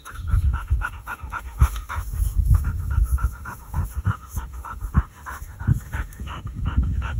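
A retriever panting rapidly and hard, close by, out of breath after running a retrieve with a training bumper.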